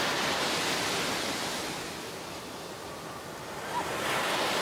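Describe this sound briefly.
Ocean surf breaking and washing up a sandy beach.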